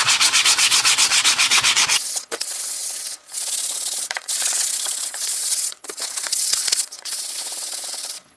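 Sandpaper rubbed by hand over a small wooden block: quick, even strokes for about three seconds, about six a second, then longer passes with short breaks, stopping near the end.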